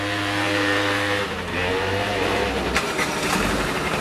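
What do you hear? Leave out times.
Car engines pulling away and driving over a railway level crossing, revving up through the gears.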